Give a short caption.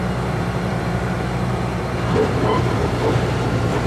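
Massey Ferguson tractor's diesel engine running steadily as it pulls a scraper past.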